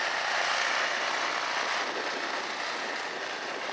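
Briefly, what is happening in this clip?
Walk-behind snowblower running steadily as it throws snow out of its chute.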